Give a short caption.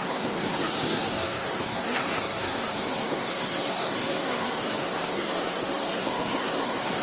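A chorus of many field insects chirring in a continuous high-pitched drone that never breaks, with a couple of faint clicks.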